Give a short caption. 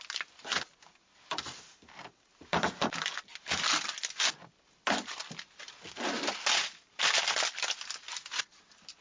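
Camping gear being handled and set down: metal bottles, tins and cans knocking and clinking on a table, with plastic food wrappers crinkling.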